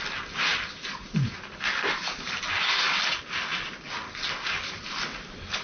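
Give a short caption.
Nylon webbing and pouch fabric rustling and scraping in repeated short strokes as reserve parachute bridle straps are stuffed into the harness's reserve pouch.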